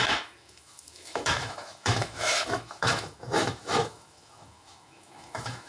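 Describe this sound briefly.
A serving utensil knocking and scraping against the cooking pot and a plate as biryani is cut out and served.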